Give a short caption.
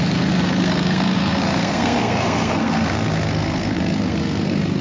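Diesel engine of an ASCOD Ulan tracked infantry fighting vehicle running loudly and steadily.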